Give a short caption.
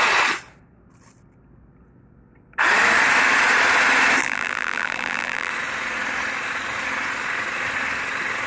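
Electric stick blender with a whisk attachment whipping cream in a bowl.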